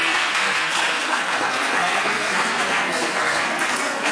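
Spectators applauding, a dense patter of claps that thins out near the end.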